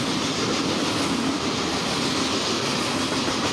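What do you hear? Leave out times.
Freight train of covered hoppers and tank cars rolling past: steady wheel-on-rail rolling noise with a constant hum running through it.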